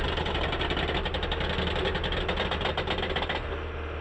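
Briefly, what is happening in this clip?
A railway maintenance-of-way machine's engine runs steadily.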